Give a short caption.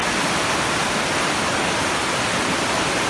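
Steady rushing noise with no distinct events, dipping briefly a few times.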